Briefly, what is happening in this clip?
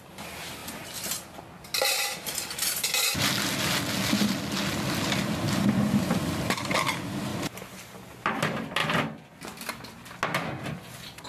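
Large aluminium stockpots and lids clanking and scraping as they are handled and set on drum stoves.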